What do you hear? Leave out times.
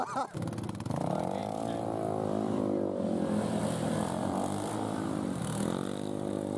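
A vehicle engine idles.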